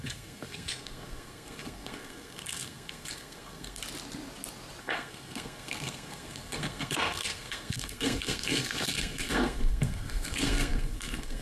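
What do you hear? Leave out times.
Clear adhesive tape being pulled off the roll, torn and smoothed down over a cracked phone screen: irregular crackling rips and crinkles.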